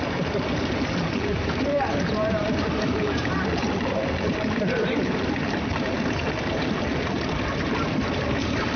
Sonic anti-vandal-system, Hauptplatz, Innere Stadt, Graz, Österreich - Hauptplatz, Graz - 16.5kHz acoustic anti-vandal system at the fountain
Hauptplatz, Graz - 16.5kHz acoustic anti-vandal system at the fountain.
Installed by local authorities there is a sonic anti-vandal system running at the fountain on Graz Hauptplatz. It consists of several small speakers which are constantly emitting high frequency impulses of around 16.500 Hz. Do you hear it?
As we grow older, we tend to loose the ability to hear those high frequencies. Therefore, anti-vandal-systems such as this - a similar model is the better known Mosquito MK4 - are intended to affect teenagers in particular. The annoying sound is supposed to drive them away.
However, this particular device seems to be quite ineffective. When I got there, there were several teenagers hanging around at the fountain. Even if they heard it, they said that they weren't bothered by the sound.
Please note that audibility of this sound may also differ depending on what playback system you use! Laptop speakers are not the best option.